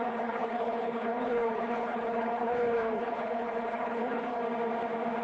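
Stadium crowd blowing vuvuzelas: a loud, steady drone on one low note with its overtones, a few horns wavering and bending in pitch over it.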